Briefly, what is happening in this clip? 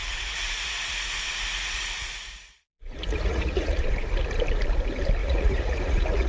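Water rushing and churning as picked up by a camera held underwater, full of bubbling and a heavy low rumble.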